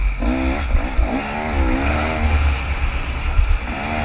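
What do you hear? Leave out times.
KTM 300 two-stroke dirt bike engine revving up and down over and over as it is ridden hard, heard from an onboard action camera with heavy low wind and bump rumble underneath.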